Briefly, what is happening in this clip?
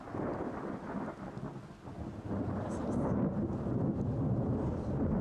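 Thunder rolling loud and long.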